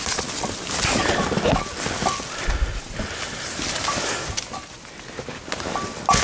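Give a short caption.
Footsteps and the rustle of ferns and brush as a hiker carrying a loaded pack pushes along an overgrown trail, with irregular brushing and knocking of gear.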